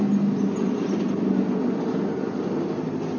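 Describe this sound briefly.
A vehicle engine idling steadily: a constant low drone that holds the same pitch throughout.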